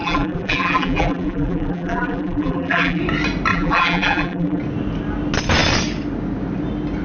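Metal kitchen utensils clinking and clattering: a spoon knocking and scraping against steel dishes in a string of separate clinks, over a faint steady hum.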